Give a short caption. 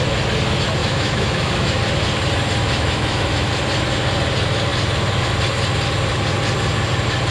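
Heavy truck diesel engine running loudly at a steady speed, with no revving up or down.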